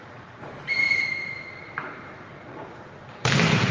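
A referee's whistle blown once about a second in, a single steady tone lasting about a second. Near the end a volleyball is struck, a sudden loud hit that echoes in the gym.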